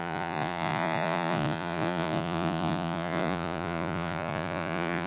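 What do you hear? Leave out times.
Mini excavator's diesel engine running steadily with a constant low hum while the machine works its hydraulic arm, scooping silt out of a canal.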